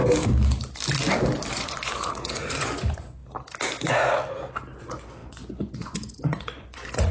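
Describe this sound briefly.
Busy clicking and clattering of things being handled at a table, with wordless pained vocal sounds.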